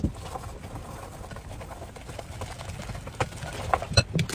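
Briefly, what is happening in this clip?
Wire whisk beating egg and flour into batter in a glass bowl: fast clinking and scraping of metal wires against the glass, with a faint ringing of the bowl.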